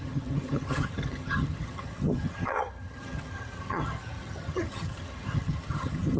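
A dog giving several short barks at a goat it is playing with, the loudest about two seconds in.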